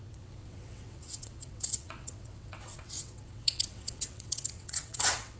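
Thin protective plastic film being peeled off a wristwatch crystal, crinkling and crackling in a string of short irregular bursts, the loudest one near the end.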